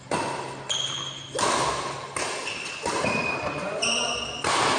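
Badminton rackets striking a shuttlecock in a fast rally, about seven sharp hits less than a second apart, each echoing in a large hall.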